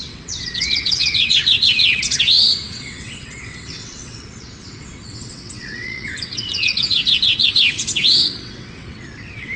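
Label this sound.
songbird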